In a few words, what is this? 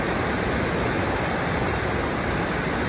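river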